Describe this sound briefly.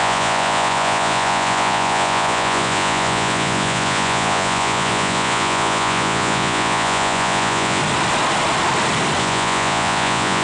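English Electric Lightning's twin Rolls-Royce Avon turbojets running steadily during a ground run: a loud, even jet noise that swells slightly now and then.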